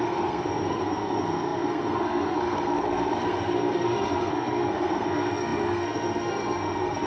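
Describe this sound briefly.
Sikorsky Skycrane heavy-lift helicopter hovering: a steady, loud drone of rotor and twin turbine engines, with a thin high whine over it.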